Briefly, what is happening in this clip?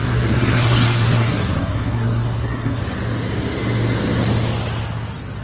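Motor vehicles running on the road close by: a steady low engine hum.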